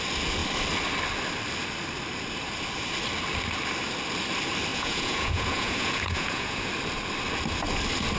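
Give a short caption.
Whitewater rapids rushing steadily around a kayak, heard up close from the boat, with scattered short thumps and splashes against it.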